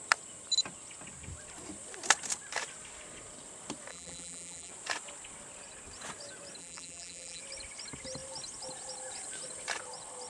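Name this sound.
camera shutter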